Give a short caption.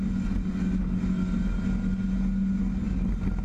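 Ford Escort RS 2000 race car's engine running hard, heard from inside the cabin, its pitch dropping and picking up again a few times as the car is driven through the course.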